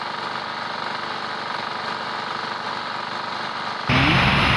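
An engine running steadily, a hum with several unchanging tones. About three and a half seconds in it cuts off abruptly and loud wind noise on the microphone takes over.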